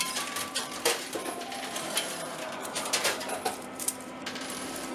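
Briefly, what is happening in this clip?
Metal coins clinking and dropping onto the trays of an arcade coin pusher machine as it is played, in a steady run of sharp clinks.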